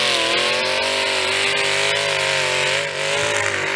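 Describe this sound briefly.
Modified pickup truck engines running hard at high revs while pulling a weight sled.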